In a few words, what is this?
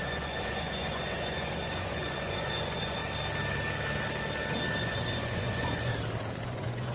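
ship launch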